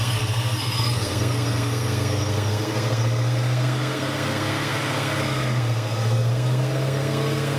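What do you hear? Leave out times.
Boosted Dodge Charger SRT8 V8 running on a chassis dyno.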